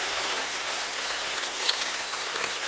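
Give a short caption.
Steady heavy rain falling on a hard surface: an even hiss of drops, with a few sharper drop ticks here and there.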